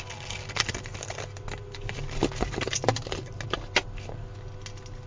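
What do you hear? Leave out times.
Unboxing handling: cardboard packaging and plastic wrap rustling, with many short clicks and rattles as the inline duct fan and its bagged parts are taken out, over a steady low hum.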